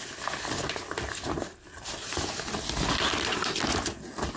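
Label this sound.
plastic bag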